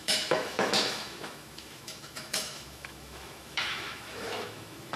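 Clicks and knocks of an aluminum DSLR shoulder rig's arms and joints being folded out and set by hand: four quick clicks in the first second, another at about two and a half seconds and one near four, then a soft rubbing sound.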